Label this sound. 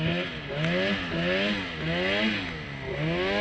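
snowmobile engine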